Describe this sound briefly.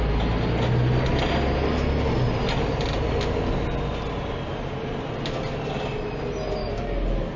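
Interior of a MAN Lion's City G articulated city bus: the engine runs steadily at idle.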